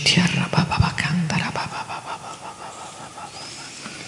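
A woman's voice speaking quietly, murmured words through the first two seconds or so, then faint room tone.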